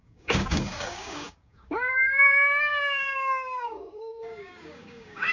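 Domestic cats in a standoff: a sharp hiss about half a second in, then a long, drawn-out yowl of about two seconds that fades out. Near the end another cat starts a wavering yowl.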